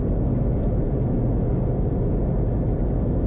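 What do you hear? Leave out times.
Steady road and engine noise of a car cruising at freeway speed, heard from inside the cabin: an even low rumble that does not change.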